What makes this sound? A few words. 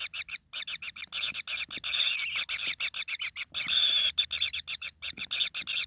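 kingfisher chick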